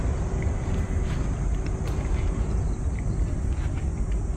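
Steady outdoor background noise with a low rumble, a faint steady hum and scattered faint clicks and short chirps.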